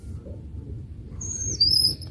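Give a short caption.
Baby vervet monkey giving high-pitched squeaks while feeding from a bottle.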